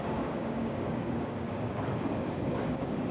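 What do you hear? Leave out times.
JR East 113 series electric train departing and passing close by: the resistor-controlled traction motors hum, slowly rising in pitch as the train picks up speed, with wheels clacking over rail joints.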